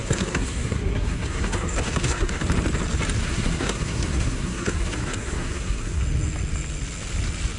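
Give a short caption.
Mountain bike riding over a dirt forest trail, heard close up from a GoPro: a steady low rumble of tyres and air with many small rattles and clicks from the bike over bumps.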